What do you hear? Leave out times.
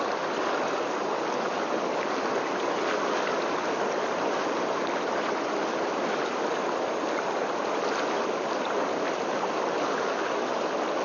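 Fast river current rushing over rapids: a steady, even wash of whitewater.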